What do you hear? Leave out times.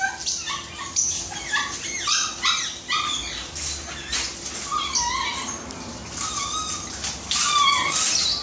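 Shih tzu puppy whining and yelping over and over while being bathed.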